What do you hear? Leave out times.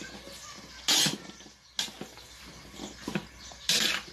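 Freshly added string beans and squash sizzling in a hot aluminium wok.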